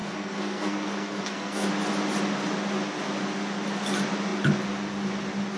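Steady shop hum and hiss, like a running fan, with a single sharp knock about four and a half seconds in.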